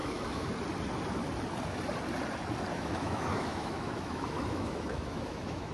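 Swollen river in flood running fast and turbulent under a bridge: a steady rushing of water.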